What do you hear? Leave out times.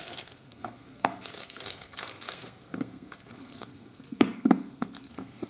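Dry orange-yellow 'Apricot' edible clay being chewed close to the microphone.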